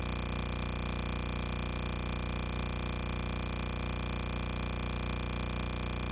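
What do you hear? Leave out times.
A steady, loud mechanical drone that does not change, with fixed tones spread from low to very high.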